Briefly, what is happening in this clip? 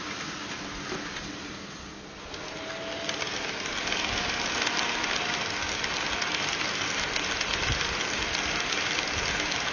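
KATO N-gauge 115 series model train running on layout track: a steady whir from its motor and wheels.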